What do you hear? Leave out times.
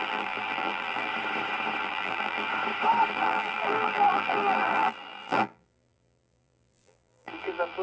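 K-PO DX 5000 CB radio receiving voice transmissions on channel 28 FM: thin, hissy speech from its speaker.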